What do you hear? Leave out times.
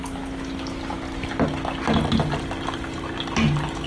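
A nearly empty plastic squeeze bottle of honey squeezed over a cup of tea: about four short wet squirts and sputters as the last of the honey is forced out. A low steady hum runs underneath.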